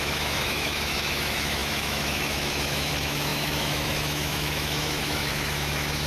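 Diesel tractor engines of a Swaraj 855 and a Sonalika idling steadily. The two tractors are chained back to back, waiting for a tug-of-war pull.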